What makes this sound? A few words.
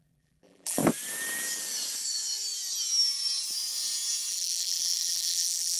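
angle grinder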